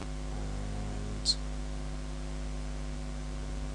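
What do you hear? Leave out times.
Steady electrical mains hum picked up on the recording.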